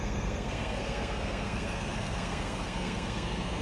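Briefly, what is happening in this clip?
Mercedes-Benz Arocs 1843 tractor unit's six-cylinder diesel engine running steadily at idle.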